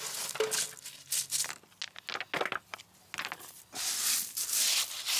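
Small gravel and cobble stones being scattered and pressed into place by hand: irregular clicks and rattles of stone on stone, with a longer gritty scrape near the end.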